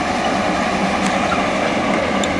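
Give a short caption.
Komatsu PC220LC-7 tracked excavator's diesel engine running steadily as the machine travels on its tracks.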